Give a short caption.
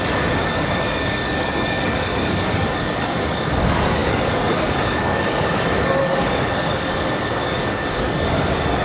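Steady machinery noise of a car assembly hall, with a few faint high whines held at one pitch over it.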